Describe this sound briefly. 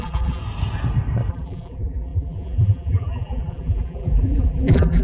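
Low rumble of a car creeping along, heard from inside the cabin.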